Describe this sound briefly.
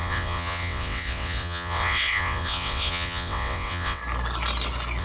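Metal spoon stirring a thin liquid sauce in a small ceramic bowl, clinking lightly and irregularly against the bowl's sides as the sugar is mixed in.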